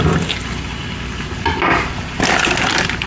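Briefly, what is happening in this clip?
Raw chicken leg quarters being trimmed by hand with a kitchen knife on a plastic cutting board: skin and fat pulled and torn away, with knife strokes and taps on the board, in irregular bursts.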